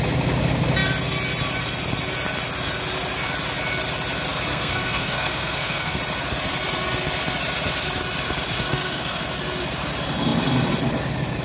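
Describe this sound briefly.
Homemade bandsaw mill running steadily and ripping a teak board lengthwise: a constant machine hum under the hiss of the blade in the wood.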